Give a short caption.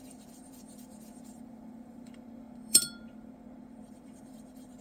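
Soft scratchy rubbing of a watercolour paintbrush working wet paint on a small paper dot card, in two stretches.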